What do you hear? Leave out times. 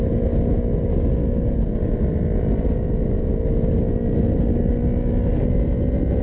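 Sport motorcycle's engine running steadily at cruising speed, heard from the rider's seat with heavy wind rumble on the microphone.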